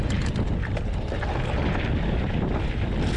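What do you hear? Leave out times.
Wind rumbling on the microphone of a camera riding on a mountain bike as it climbs a trail.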